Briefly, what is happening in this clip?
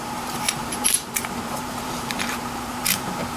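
Sharp metallic clicks and taps from a Master stainless steel dimple padlock and its key being handled, the key going in and out of the keyway. The clicks come irregularly, in scattered clusters.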